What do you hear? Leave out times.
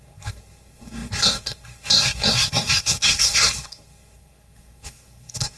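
Red onions being peeled and handled by hand over a plastic bowl.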